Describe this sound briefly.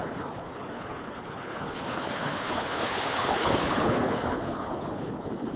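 Ocean surf.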